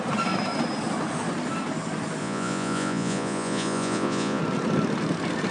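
A 7¼-inch gauge ride-on miniature train rolling steadily along the track, with short thin wheel squeals coming and going and a few sharp clicks from the wheels over rail joints and points about halfway through.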